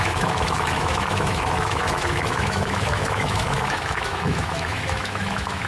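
A pot of water at a rolling boil, bubbling and crackling steadily, easing a little in the second half.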